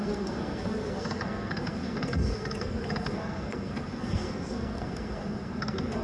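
Slot machine and casino-floor din, with a run of quick triple clicks repeating about twice a second, which stops and starts again near the end. A dull low thump about two seconds in.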